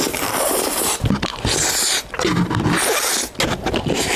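Loud, hissing slurps of flat rice noodles (pad thai) being sucked into the mouth, several in a row with wet chewing between them.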